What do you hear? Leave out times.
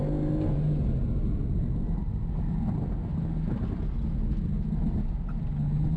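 2016 BMW M3's twin-turbo inline-six engine, heard from inside the cabin, revving hard.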